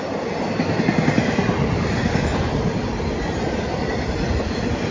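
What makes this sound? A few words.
freight train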